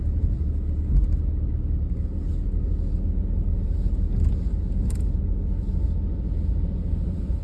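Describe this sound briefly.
Car driving slowly, heard from inside the cabin: a steady low engine and road rumble.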